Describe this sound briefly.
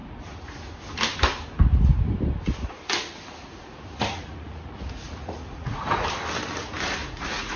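Someone handling flat-pack shelf parts and packaging.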